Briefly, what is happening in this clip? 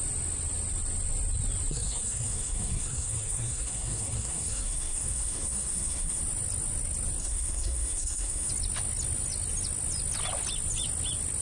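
Steady, high-pitched insect trill from crickets or cicadas in the grass, with low wind rumble.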